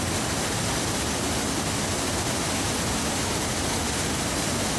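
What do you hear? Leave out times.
Waterfall spilling over a concrete weir into a stream's plunge pool: a loud, steady rush of falling water.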